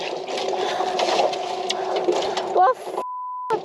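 Voices over a steady background, then a half-second steady beep about three seconds in: a censor bleep over a swear word.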